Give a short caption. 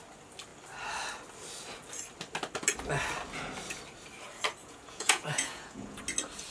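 Forks and spoons clinking and scraping on plates as two people eat instant noodles, with slurping.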